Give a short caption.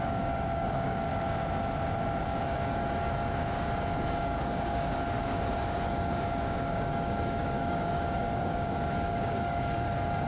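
FPV quadcopter's brushless motors and propellers whining steadily at cruising throttle, one high tone with overtones over a steady rushing noise.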